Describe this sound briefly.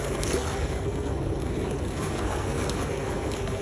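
Steady rush of sea water washing on the coast.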